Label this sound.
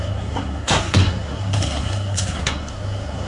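bow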